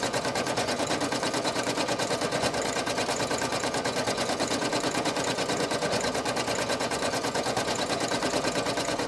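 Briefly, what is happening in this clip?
Brother PE800 embroidery machine running, its needle stitching a white fill area with a rapid, even rhythm.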